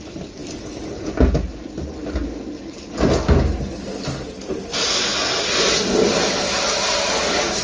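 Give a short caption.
Water from a garden hose spray nozzle hitting the inside of an empty plastic drum as it is rinsed out. A few knocks and bumps come first.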